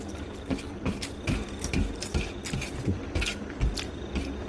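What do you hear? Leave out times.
Close-miked chewing and mouth smacking while eating rice with fried egg.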